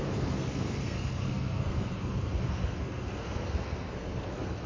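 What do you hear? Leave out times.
Small ocean waves breaking and washing over the boulder riprap at the foot of a sea wall: a steady rush of surf.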